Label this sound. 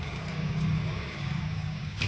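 phone frame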